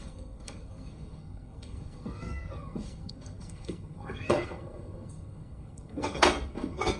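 Black domestic cat meowing several times, each call rising then falling in pitch; the calls come louder and closer together near the end.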